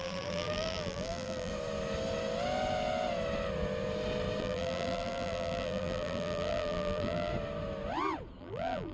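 FPV quadcopter's brushless motors whining at a fairly steady pitch, then swooping quickly up and down in pitch several times near the end as the throttle changes.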